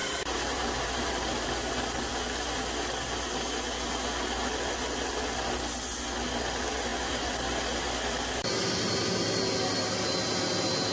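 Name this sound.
belt grinder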